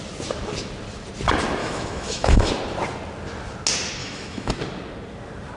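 Dress shoes stepping and stamping on a tiled floor during knife-sparring footwork: a few scattered steps, the loudest a thud about two seconds in, and a sharp scuff with a short hiss about three and a half seconds in.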